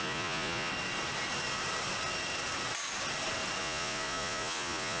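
Steady jet airliner noise: an even rushing hiss with several high whine tones held throughout. A sharp click comes about three seconds in.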